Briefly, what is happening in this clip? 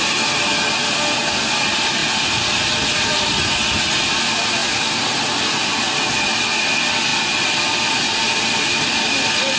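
Large sawmill band saw running and cutting lengthwise through a big log, a steady, even noise with a strong high hiss.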